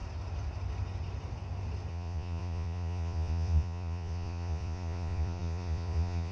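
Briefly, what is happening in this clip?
Alsthom diesel-electric locomotive running light, its diesel engine's low steady rumble growing gradually louder as it approaches and draws alongside.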